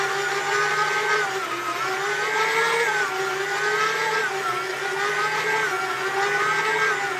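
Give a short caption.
Karaca Mastermaid Chef Pro 1750W stand mixer's motor running steadily as its dough hook kneads mantı dough in the steel bowl.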